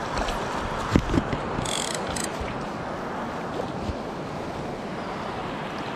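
Fly reel's click-and-pawl drag ticking in short runs in the first couple of seconds as line is taken in on a hooked trout. Under it runs a steady hiss of wind and moving water.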